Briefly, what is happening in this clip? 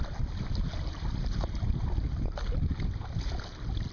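Wind rumbling on the microphone over small sea waves slapping and splashing against a kayak's hull, with a few louder splashes.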